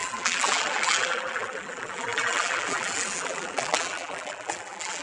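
Ice skate blades scraping across the ice in two long hissing strokes, then two sharp clacks of stick and puck just before four seconds in as a shot is taken on the goalie.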